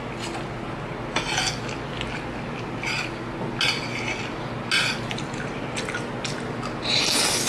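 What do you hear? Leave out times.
Metal spoon and fork clinking and scraping against a ceramic plate while scooping macaroni in meat sauce, a scattering of sharp clinks, with wet chewing in between.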